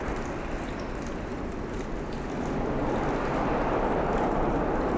Dinant, Belgium - Charlemagne bridge
Inside the Charlemagne bridge, sound of the water collected in strange curved tubes. Water is flowing irregularly.
29 September 2017